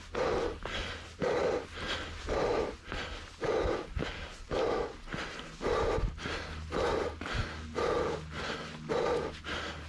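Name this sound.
breathing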